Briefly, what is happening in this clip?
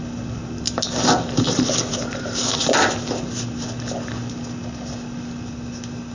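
Gloved hands working a small plastic automotive connector as a crimped terminal is pushed into its housing to lock. Faint.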